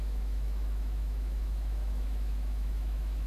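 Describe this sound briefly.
A steady, deep low hum with a faint hiss over it, unchanging throughout.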